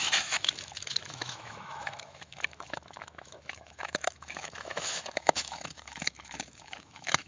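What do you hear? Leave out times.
A Tornjak, a large livestock guardian dog, chewing raw meat and bones, with irregular wet crunches and sharp cracks of bone as it bites.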